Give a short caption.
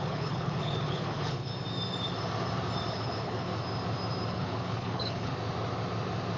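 Diesel locomotive of a State Railway of Thailand express train approaching and pulling into the station, its engine and the rolling train growing steadily louder.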